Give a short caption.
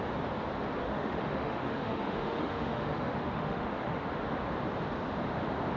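Steady rushing running noise of a Seoul Subway Line 4 electric commuter train, even throughout, with no horn or separate knocks.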